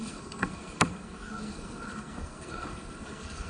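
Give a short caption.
Honeybees humming faintly from an open nuc box, with a few sharp clicks of wooden frames being handled.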